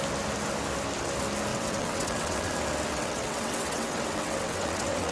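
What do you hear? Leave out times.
Steady rain falling.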